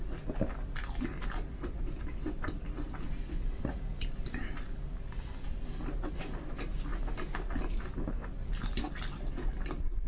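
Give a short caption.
Close-up eating sounds: wet chewing and mouth clicks, with chopsticks tapping the plate.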